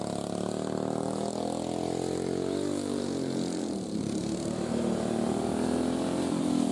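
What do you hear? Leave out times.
Single-cylinder 5 hp Briggs & Stratton Raptor engine of a dirt-track racing kart at speed on a qualifying run.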